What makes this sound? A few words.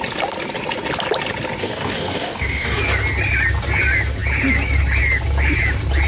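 water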